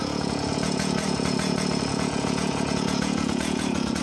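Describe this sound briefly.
Stihl 045 AV 75 cc two-stroke chainsaw starting on a pull of the starter cord and settling into a steady idle.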